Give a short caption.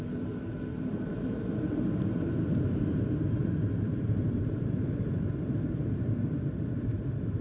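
Boeing 737-800's CFM56-7B turbofan engines heard from inside the cabin: a steady whine and hum at taxi power.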